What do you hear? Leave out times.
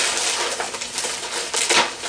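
Plastic shipping bag crinkling and rustling as it is handled and cut open with a large knife, with irregular sharp crackles.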